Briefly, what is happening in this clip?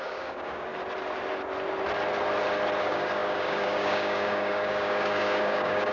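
A motor launch's engine running steadily under a hiss of wind and water.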